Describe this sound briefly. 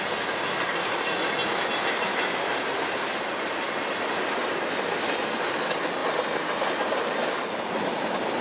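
Freight train cars rolling past close by: steady, loud noise of steel wheels on rail, with a rhythmic clickety-clack as the wheels cross rail joints.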